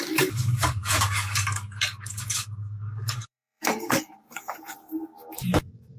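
Metal clicks and knocks of a desktop PC power supply unit being handled and set down on a table. There are two sharp knocks a little past the middle and a louder one near the end. A low steady hum runs from about a half to three and a half seconds in.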